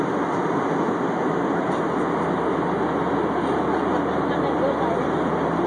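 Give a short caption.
Steady cabin noise of an airliner in flight: an even rush of air and engine noise heard from inside the passenger cabin.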